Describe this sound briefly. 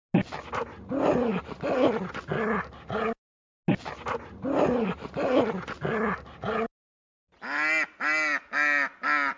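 A sequence of animal calls. First a rough, noisy stretch in two parts.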